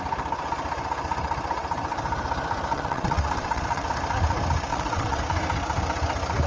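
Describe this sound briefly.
Massey Ferguson 260 tractor's three-cylinder diesel engine idling steadily.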